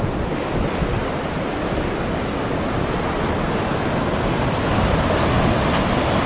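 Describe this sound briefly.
Ocean surf breaking over a reef and rocky shore: a steady rush of waves that slowly grows louder.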